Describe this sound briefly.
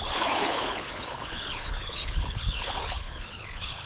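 Seabirds over the water calling over and over, many short, high chirping cries overlapping, above a steady low rumble of wind on the microphone.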